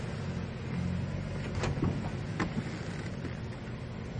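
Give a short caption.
Pickup truck engine running at low speed while reversing with a sawmill trailer, swelling briefly as it is given more throttle.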